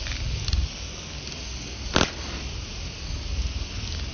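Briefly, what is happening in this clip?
Pieces of grouse frying, a faint steady sizzle.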